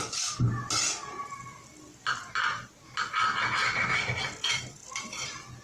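A knife cutting through the baked crust of a sesame-topped brioche and scraping against the plate beneath. It comes in several short bursts of scraping and clinking.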